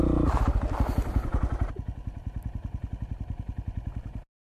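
Honda Grom's single-cylinder engine with a Yoshimura exhaust, dropping from a light rev into an even idle of rapid exhaust pulses about half a second in. The idle grows fainter, then the sound cuts off abruptly near the end.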